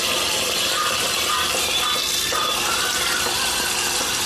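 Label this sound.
faucet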